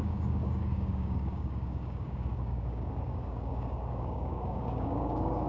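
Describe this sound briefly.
Audi S4's engine pulling hard, driven on lake ice, its revs rising and falling with throttle and gear changes.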